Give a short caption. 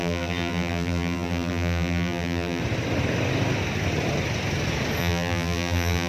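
Steady road and traffic noise heard from a moving Yamaha NMAX scooter in dense city traffic. The scooter's engine and the surrounding vehicles blend into one even rush, with no single event standing out.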